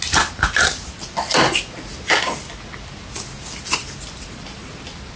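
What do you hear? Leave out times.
Clear slime squishing and popping as it is worked out of a small plastic tub by hand.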